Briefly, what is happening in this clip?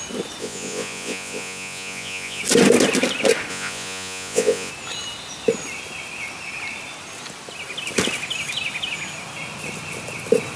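Wild turkey gobblers strutting and sparring around a turkey decoy.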